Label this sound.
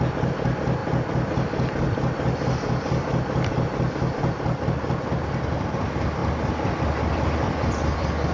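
boat engine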